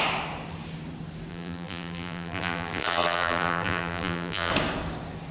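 Clicks and clunks from taking the quick-release hub motor wheel off a folding electric wheelchair. There is a sharp click at the start as the motor cable is unplugged, then a loud clunk that trails off about two and a half seconds in as the motor wheel comes off the frame, and a smaller clunk about a second and a half later.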